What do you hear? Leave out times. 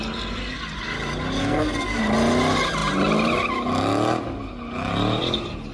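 A muscle car doing donuts, its engine revving up and falling back over and over while the spinning rear tyres skid and squeal on the asphalt.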